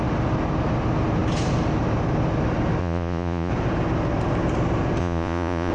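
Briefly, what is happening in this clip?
Steady machinery drone of a ship's engine room with the auxiliary machinery running, heaviest in the low range.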